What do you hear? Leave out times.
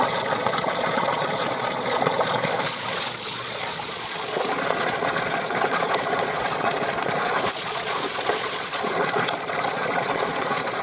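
A spout of water gushing and splashing onto wet rocks as hands rinse vegetables in the falling stream. A faint, steady whirring drone runs underneath.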